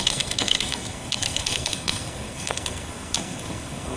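Typing on a computer keyboard: a quick run of light keystrokes for about two seconds, then a few scattered key presses, as a line of text is entered.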